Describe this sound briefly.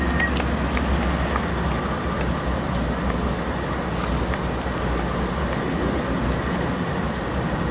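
Freight train at a grade crossing: a steady diesel rumble with scattered short metallic clicks.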